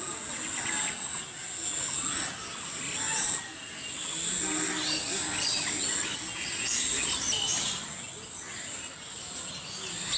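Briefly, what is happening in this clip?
Outdoor rural ambience: birds chirping now and then over a steady, high insect drone.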